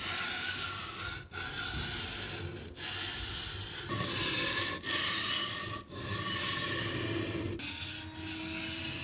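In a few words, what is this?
whetstone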